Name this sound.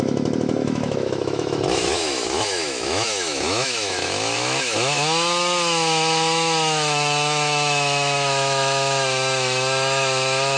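chainsaw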